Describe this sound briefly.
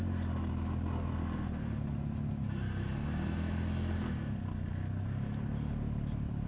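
Off-road vehicle engine running while driving, its pitch rising and falling with the throttle, with a few sharp knocks and rattles.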